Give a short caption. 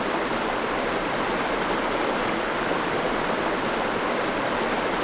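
Creek water flowing over rocks: a steady, even rush of running water that holds level throughout.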